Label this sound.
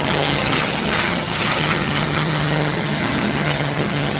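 airplane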